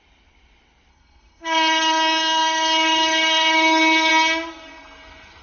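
Electric locomotive's horn sounding one long, steady blast of about three seconds as the train approaches, cutting off sharply; the rumble of the oncoming train then rises toward the end.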